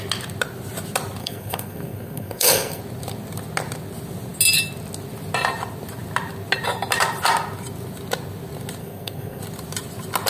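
A small plastic controller box being closed and fitted by hand: scattered light clicks and taps of plastic parts against each other and the mounting plate, with a few louder knocks spread through.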